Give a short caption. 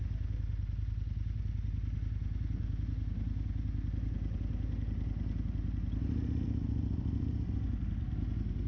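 Sport bike engine running steadily at low speed, picked up close by a camera mounted on the bike.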